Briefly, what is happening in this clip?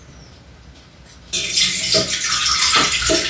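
Liquid being poured into a bread machine's metal bread pan.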